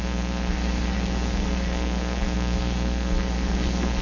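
Steady electrical hum with a row of overtones over an even hiss, unchanging throughout.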